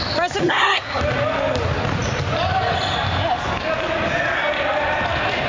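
Basketball dribbled on a hardwood gym floor amid spectators' chatter and calls, with one loud shout about half a second in.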